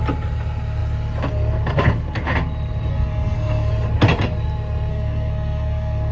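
JCB 3DX backhoe loader's diesel engine running under load, with a steady hydraulic whine as the backhoe arm works. Several knocks and thuds come as the bucket dumps its load into a trailer and then bites into the ground, the loudest about three and a half seconds in.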